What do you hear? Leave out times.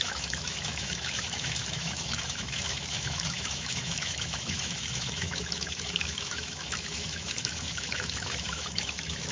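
Water trickling steadily, an even running-water sound with a low rumble underneath and no breaks.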